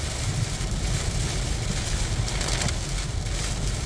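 Heavy rain beating on a car's windshield and roof, heard inside the cabin, over the steady low rumble of the car driving on a waterlogged road.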